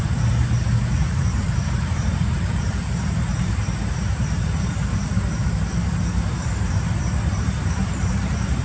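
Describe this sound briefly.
Forest ambience: insects chirping in an even, repeating rhythm over a faint steady high insect whine, with a steady low rumble underneath.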